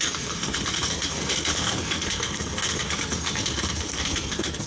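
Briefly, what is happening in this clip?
Homemade coffee-grounds spreader cart being pushed over a tarp: a low rolling rumble.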